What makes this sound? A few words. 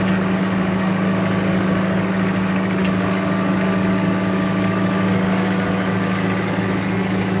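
tractor engine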